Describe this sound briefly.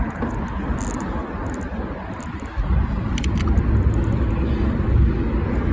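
Wind buffeting a phone microphone on a moving bicycle, mixed with road and car-traffic noise as a fluctuating low rumble.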